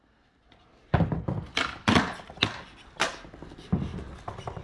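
Skateboard on a concrete slab: a string of sharp clacks and thuds from the deck and wheels, starting about a second in, as the skater pushes and pops the board.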